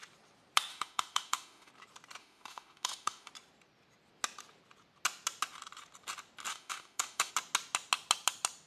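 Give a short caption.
Small plastic toy projector watch clicking as its image dial is turned: sharp plastic clicks, one or a few at a time.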